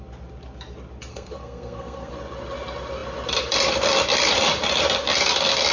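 Electric hand mixer beating a thick butter, sugar and egg batter in a bowl. It comes in loud about three and a half seconds in as a steady whir with the beaters scraping through the mix.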